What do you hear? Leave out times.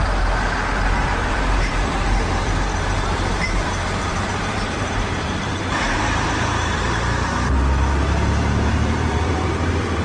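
British Rail Class 142 Pacer diesel multiple unit departing from a platform, its Leyland TL11 diesel engines running with a steady low note.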